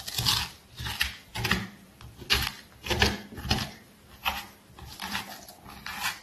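Metal spoon scraping the seeds and stringy fibres out of a halved pumpkin: a run of short, faint scraping strokes, about two a second.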